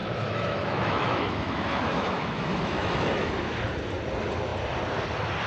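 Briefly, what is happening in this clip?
Boeing 737-800 airliner's CFM56-7B turbofan engines on final approach, a steady jet whine and rumble.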